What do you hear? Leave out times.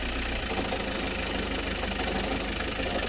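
A narrowboat's inboard diesel engine running with an awful rattling clatter. The engineer says it sounds a little like a failing drive plate.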